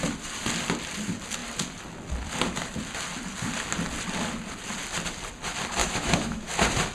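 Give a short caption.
Plastic bubble wrap crinkling and rustling as it is pulled and peeled off by hand.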